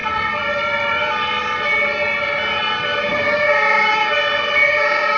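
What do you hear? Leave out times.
Two-tone sirens of an approaching convoy of German fire engines, several horns alternating between their two pitches out of step with one another and growing steadily louder as the vehicles near.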